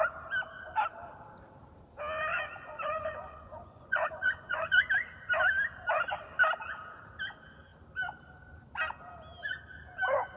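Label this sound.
beagle pack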